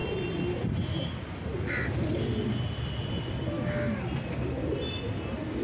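Domestic pigeons cooing in low, repeated rising-and-falling coos. There is a light knock about a second in.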